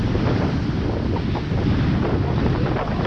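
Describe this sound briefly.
Steady wind buffeting the microphone over the rush of water and spray along a TP52 racing yacht's hull as it sails through waves.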